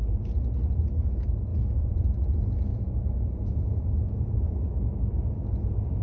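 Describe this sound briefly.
Steady low rumble of an intercity coach driving on a wet highway, engine and tyre noise heard from inside the front of the bus, with scattered faint clicks.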